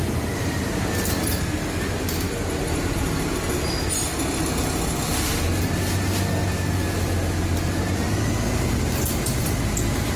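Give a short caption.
LiAZ-5293.60 city bus under way, heard from inside the cabin: a steady diesel drone with a faint whine that rises and falls several times as the bus speeds up and slows.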